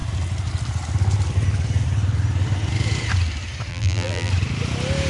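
Motorcycle engine running at low revs with a steady, pulsing low rumble.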